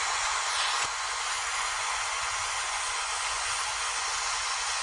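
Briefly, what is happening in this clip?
Handheld gas torch burning with a steady hiss.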